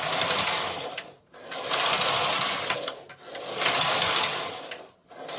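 Silver Reed punchcard knitting machine carriage pushed back and forth across the needle bed four times while knitting lace. Each pass is a rasping clatter of needles and cams lasting under two seconds, with short pauses between passes.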